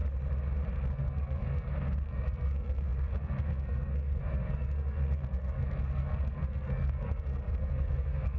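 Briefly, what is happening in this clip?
Steady rush of wind on the microphone of a bike-mounted camera, with tyre noise on asphalt, as a road bike rides at about 42–48 km/h. The sound is a loud, deep, unbroken roar.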